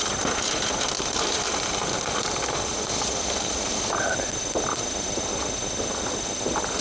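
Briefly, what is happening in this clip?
Plastic window tint film being handled and pressed onto wet glass.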